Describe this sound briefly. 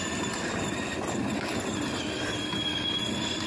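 Children's battery-powered ride-on toy car driving on asphalt: a steady high electric-motor whine over the rumble of its wheels rolling on the rough surface.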